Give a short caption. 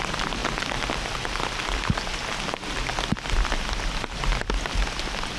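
Steady rain falling through leafless woods, many small drops ticking on branches and dead leaves, with occasional low rumbles underneath.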